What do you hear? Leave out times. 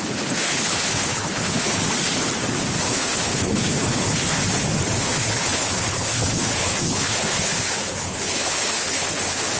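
Water washing and lapping along the hull of a Tricat 25 trimaran under sail in light wind, with wind buffeting the microphone in uneven gusts.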